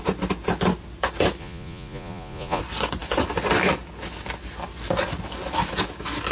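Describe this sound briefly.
Cardboard shipping box being opened by hand: scattered scrapes, clicks and tearing as the packing tape is cut and the flaps are pulled open.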